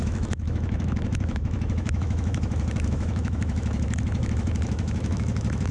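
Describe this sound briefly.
Small fishing boat's engine running steadily under way, with heavy rain hissing on the water and drops ticking on the boat and camera.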